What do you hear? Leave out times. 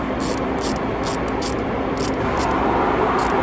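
A hand ratchet clicking in quick, irregular runs as the new turbo speed sensor on a DAF CF85 is wound in.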